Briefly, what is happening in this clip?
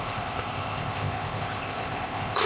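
Steady low mechanical hum of a kitchen fan running.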